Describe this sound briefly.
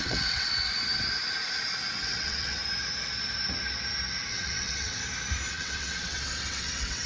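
N scale Union Pacific gas turbine locomotive's sound decoder playing a high turbine whine that slowly rises in pitch, over a steady hiss.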